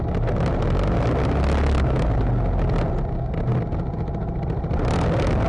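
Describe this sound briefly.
ATV engine running loud and close while its front-mounted plow blade pushes snow and slush into a bank.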